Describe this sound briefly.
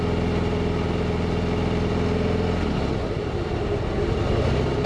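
Harley-Davidson V-twin engine running at a steady cruise, recorded from the moving motorcycle.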